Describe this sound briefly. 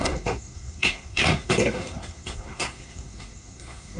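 A series of light, irregularly spaced clicks and taps, about fifteen in all.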